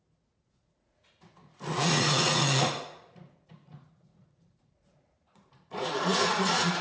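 A handheld power tool's motor runs in two short bursts of about a second each, a few seconds apart.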